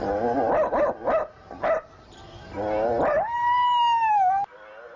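Several short dog-like barks and yelps, then one long howl held on one pitch that drops as it ends. The sound breaks off suddenly, and a second howl starts near the end.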